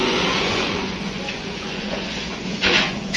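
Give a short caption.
Metal-on-metal clanks and clicks as the parts of a water pump are handled and bolted together with a hand tool, over a steady low hum.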